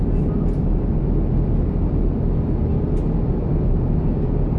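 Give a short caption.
Steady low rumble inside the cabin of an Airbus A350-900 airliner: engine and airflow noise holding an even level, with a few faint ticks.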